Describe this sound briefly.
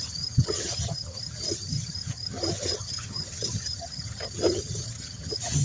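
Footsteps swishing and rustling through tall meadow grass.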